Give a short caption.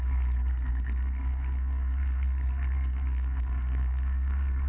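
Suzuki King Quad 750 ATV's single-cylinder engine running under way, over a heavy low rumble.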